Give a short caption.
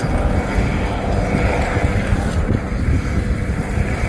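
Boat engines idling with a steady low hum while wind rumbles on the microphone.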